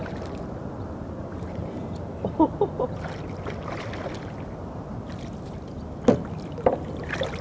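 Water lapping and sloshing around a plastic fishing kayak, with a few sharp knocks about two-thirds of the way through.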